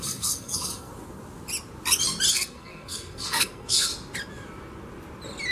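Rainbow lorikeets calling: short, shrill squawks in quick clusters, with a brief lull before more calls near the end.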